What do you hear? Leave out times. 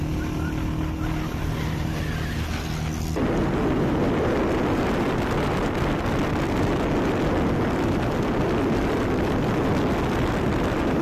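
Car interior sound while driving.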